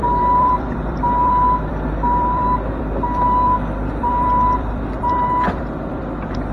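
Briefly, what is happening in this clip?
Bobcat E42 mini excavator's diesel engine running steadily while the bucket digs.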